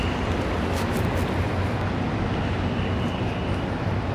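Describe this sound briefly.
Steady city traffic rumble with wind buffeting the microphone, and a faint high whistle that comes and goes.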